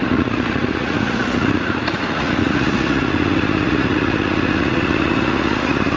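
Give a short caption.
Triumph Scrambler 1200 XC's 1200 cc parallel-twin engine and exhaust heard from the rider's seat while riding in traffic. The engine note rises and falls several times as the bike accelerates and eases off.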